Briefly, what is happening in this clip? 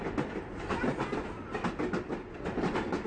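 Train wheels clicking unevenly over rail joints as the cars roll along.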